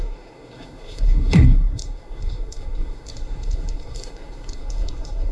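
Hands working on a spinning reel's shaft and nut: faint light clicks of small metal parts, and one sharp knock about one and a half seconds in.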